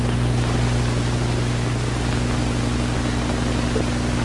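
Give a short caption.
Steady electrical hum with an even hiss under it, broken only by a couple of faint ticks.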